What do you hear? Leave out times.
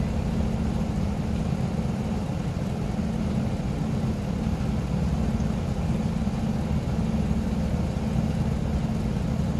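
Steady low rumble of an idling vehicle engine, unchanging throughout.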